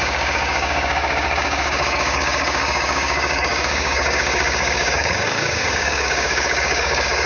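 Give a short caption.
2013 Kawasaki Ninja 300's parallel-twin engine idling steadily in neutral, run after an oil change so the fresh oil circulates through the new filter.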